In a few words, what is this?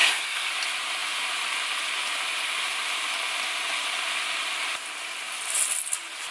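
frying pan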